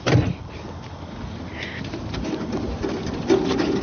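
A single sharp knock, then a golf cart pulling away across grass, its motor making a low, rough buzzing whir that comes up in the last second or so.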